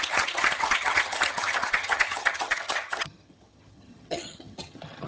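A congregation applauding, many hands clapping, which stops suddenly about three seconds in. A quieter room follows, with one faint bump about a second later.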